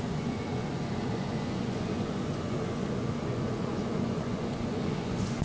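Steady low hum and hiss of room and recorder noise, with one sharp knock near the end.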